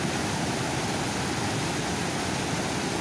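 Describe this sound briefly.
Water spilling over a dam's overflow, a steady rushing of falling water.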